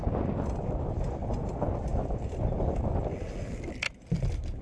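BMX bike rolling fast across a skatepark surface, a steady tyre rumble. About four seconds in, as the bike reaches the quarter pipe, there is a sharp click and then a low thump.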